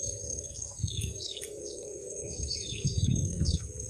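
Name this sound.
bird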